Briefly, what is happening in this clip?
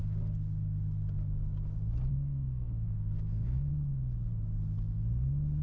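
2003 Chevrolet Trailblazer's 4.2-litre straight-six engine running during slow driving.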